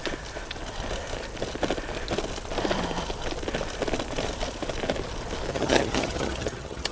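Wind buffeting the microphone and road noise while riding a bicycle, a steady low rumble, with a quick run of ticks near the end.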